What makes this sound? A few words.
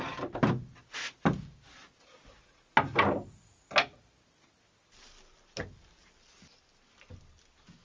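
ferro rod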